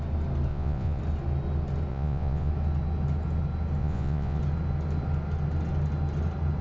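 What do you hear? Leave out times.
Volvo B7TL Plaxton President double-decker bus under way, heard from inside on the upper deck: its Volvo straight-six diesel running at a steady low hum with road noise.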